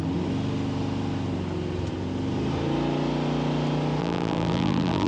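The 7.0-litre LS7 V8 of a 1967 Chevy C-10 restomod, heard from inside the cab while driving. Its pitch steps down and up a few times and rises again near the end.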